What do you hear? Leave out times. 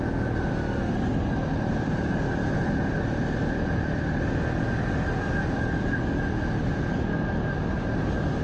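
ATV engine running under way on a dirt trail, heard from onboard.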